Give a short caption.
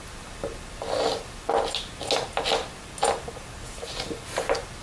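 A small dog gnawing and knocking a chew bone about on a hardwood floor: many sharp clicks and knocks of teeth and bone on wood, coming in irregular clusters.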